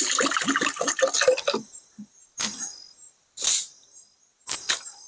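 Rice being washed by hand in a metal cooking pot. For about two seconds the grains rattle and scrape as they are stirred, then water in the pot is swished four times, about a second apart. Insects chirp faintly and steadily.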